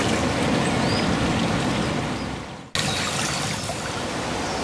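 Water of the River Chor, a shallow stream, running over stones and pebbles in a steady rush. The sound fades out a little over halfway through, then cuts back in at much the same level.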